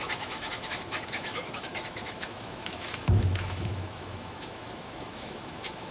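Nozzle of a liquid glue bottle scratching along a paper strip as glue is run onto it. A single loud thump comes a little under three and a half seconds in, then a couple of light clicks as the strip is handled and pressed into place.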